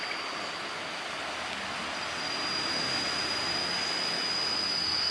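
Insects buzzing in a steady, high-pitched drone over outdoor background noise, growing a little louder about halfway through.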